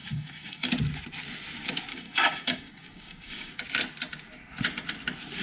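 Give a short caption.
Scattered small clicks and taps with light rustling as a fuel-line disconnect tool is worked onto a quick-connect fuel line fitting by gloved hands.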